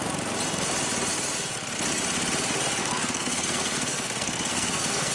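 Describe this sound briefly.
A 22-inch Yard Machines (MTD) snowblower's small gasoline engine running steadily on a test run, with the auger, impeller and drive wheels working after the broken plastic cable clamp was replaced.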